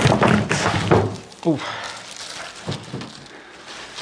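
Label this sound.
plastic bag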